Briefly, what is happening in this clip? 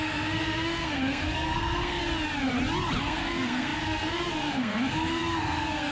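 FPV quadcopter's motors running at a steady pitch that dips and climbs back several times as the throttle is eased off and opened again.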